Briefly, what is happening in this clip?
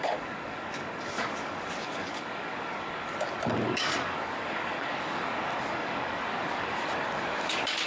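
Metal tongs clinking and knocking against a sheet-metal tandoor and lumps of charcoal as spent coals are raked out from its base, in about a dozen irregular sharp knocks over a steady low hiss.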